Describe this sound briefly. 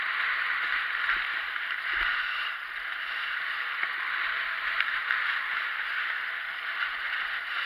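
Skis hissing and scraping over packed, groomed snow on a downhill run.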